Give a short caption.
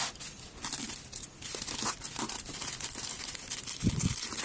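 Snap-off utility knife slicing through plastic wrap and packing tape on a cardboard box, with the plastic and bubble wrap crinkling: irregular scratchy cuts and rustles.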